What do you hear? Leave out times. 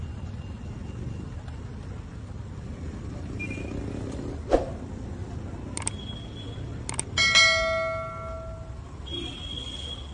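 Busy street ambience.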